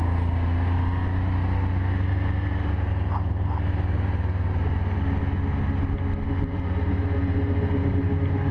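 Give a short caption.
Ski-Doo Expedition 1200 4-TEC snowmobile's three-cylinder four-stroke engine running under way, steady, with its pitch dipping and rising again a few times as the throttle eases and picks up.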